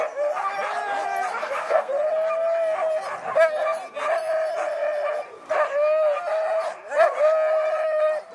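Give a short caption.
A pack of excited sled dogs barking, yipping and howling in a continuous, overlapping chorus of high calls while they are being harnessed and hooked up to run.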